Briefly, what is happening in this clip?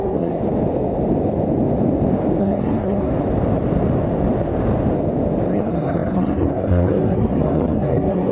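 Wind of the paraglider's flight buffeting an action camera's microphone held out on a selfie stick: a loud, steady, deep rush with no break.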